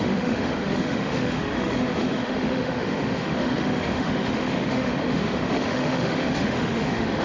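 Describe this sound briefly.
Empty coal hopper cars of a freight train rolling steadily past, with continuous wheel-on-rail noise from the passing cars.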